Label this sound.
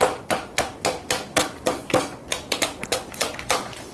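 hammer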